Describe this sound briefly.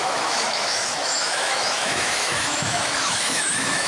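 Radio-controlled off-road model cars racing: high, thin motor whines glide up and down over a steady hiss as the cars speed up and slow down.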